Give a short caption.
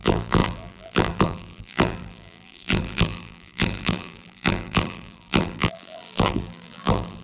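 Hand hammer beating a red-hot steel bolo blade on an anvil, forging it into shape.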